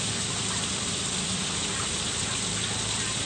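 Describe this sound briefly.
Small garden waterfall spilling into a koi pond: a steady, even splashing of falling water.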